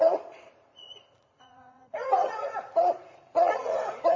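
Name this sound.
dog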